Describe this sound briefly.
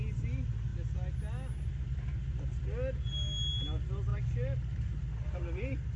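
An off-road Jeep's engine idling with a steady low rumble while the Jeep sits on a rock ledge.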